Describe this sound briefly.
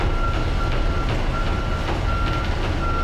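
A tractor-trailer backing up: its reversing alarm beeps at an even pace over the low, steady running of the diesel engine.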